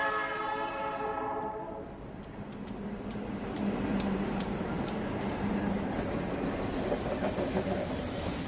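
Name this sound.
freight train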